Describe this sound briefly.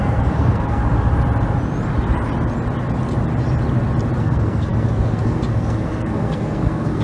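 Diesel locomotive engine running with a steady low hum as a freight train moves away, growing slowly fainter.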